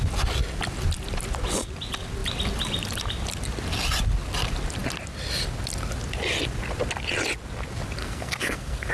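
Eating sounds from soft stewed pork: a spoon and fingers clicking and tearing at the meat, then chewing of a mouthful, with many short irregular clicks and smacks over a steady low rumble.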